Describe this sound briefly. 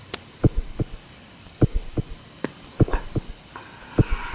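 Border collie barking in his sleep while dreaming.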